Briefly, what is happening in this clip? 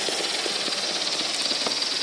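Battery stack fan running on the chimney of a live-steam model BR Class 7 Britannia locomotive while the boiler is raising steam.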